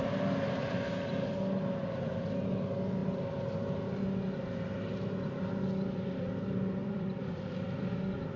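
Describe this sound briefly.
John Deere self-propelled forage harvester chopping grass from a windrow and blowing it into a trailer: a steady machine drone with a steady whine held over it.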